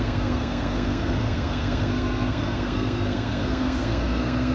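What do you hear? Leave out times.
Suzuki GSF600 Bandit's inline-four engine idling steadily while starter fluid is sprayed around the carburetor intake boots in a vacuum leak test.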